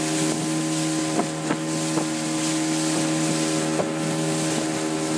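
Small open boat's motor running steadily at cruising speed, with wind on the microphone and the hull knocking against the waves a few times.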